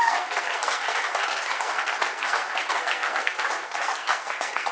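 Crowd clapping in applause, with a single whoop right at the start; the clapping thins out near the end.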